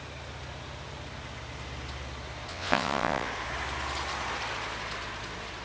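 Car transporter truck's diesel engine running with a steady, pulsing low rumble as it drives along the street. A single sharp clank comes about two and a half seconds in.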